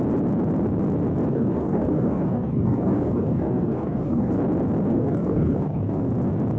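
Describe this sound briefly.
Wind buffeting the microphone: a loud, steady rumble with no breaks.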